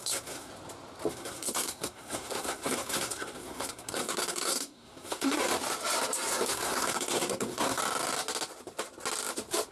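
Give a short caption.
Adhesive tape being pulled off the roll and rubbed down onto foam pipe-insulation sections to join them, in irregular scraping and crackling bursts with short quieter gaps.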